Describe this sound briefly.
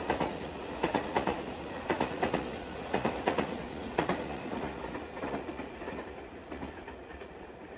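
JR Freight M250 series Super Rail Cargo electric container train passing at speed.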